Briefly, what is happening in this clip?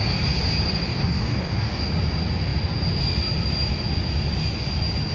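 Freight train running through a railway station.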